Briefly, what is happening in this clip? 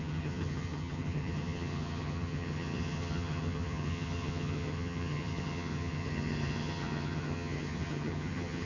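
Florida East Coast freight train's double-stack container well cars rolling past, a steady noise of steel wheels on rail.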